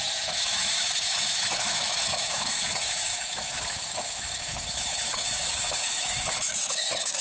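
RC car running, heard through a phone taped to its body: steady motor and drivetrain noise with rumble and rattle from rolling over concrete. Near the end the noise dips and there are a few knocks as the car runs onto grass.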